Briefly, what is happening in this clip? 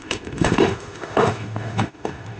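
Clear plastic wrap crinkling and tearing as it is pulled off a small cardboard earbuds box, with irregular crackles, scrapes and taps of the cardboard as the box is opened.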